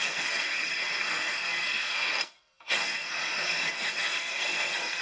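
Compressed air hissing from an airline blow gun into a lawnmower engine's spark plug hole, in two long blasts with a short break about two seconds in. It is blowing out liquid, taken for water, from the cylinder.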